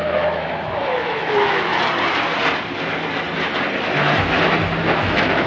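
Boeing F-15SG twin-engine fighter jet flying past in a display: a loud jet roar with a whine that falls in pitch over the first two seconds as it goes by.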